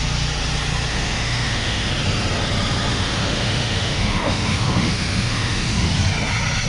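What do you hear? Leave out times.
Steady low machine hum.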